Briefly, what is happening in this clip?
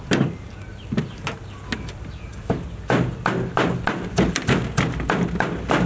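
Knife cutting through peeled wax gourd on a metal tray.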